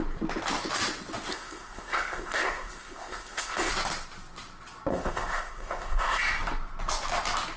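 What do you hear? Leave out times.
A cardboard trading-card hobby box being opened and its foil card packs handled and torn open. There is irregular crinkling, rustling and tearing, with some sharp crackles.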